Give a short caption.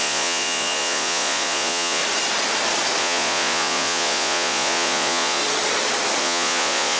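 Yow Cherng CNC band saw cutting curved chair legs out of a stack of wooden boards: the blade running through the wood gives a loud, steady sawing noise.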